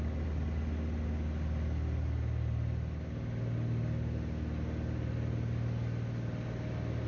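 Stinson light aircraft's piston engine and propeller running at takeoff power, heard from inside the cockpit during the takeoff roll on a grass strip. The engine note steps up in pitch about two and a half seconds in and holds steady as the plane lifts off.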